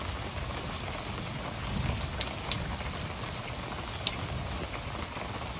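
Steady rain hissing, with a few separate drops ticking sharply close by.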